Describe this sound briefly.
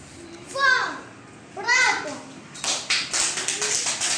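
Two short, high-pitched children's calls.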